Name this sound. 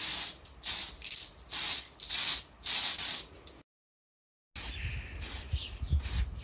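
spray can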